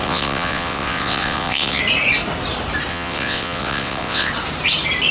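Small songbirds chirping: a run of short, sharp high chirps, with two louder chattering calls, about one and a half seconds in and again just before the end.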